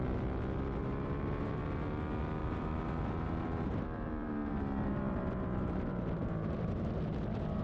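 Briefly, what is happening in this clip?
1999 Suzuki SV650's V-twin engine at race pace, its pitch climbing and dropping again several times as the bike accelerates, shifts and rolls off through the corners.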